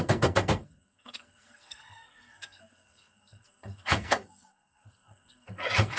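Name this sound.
spot welder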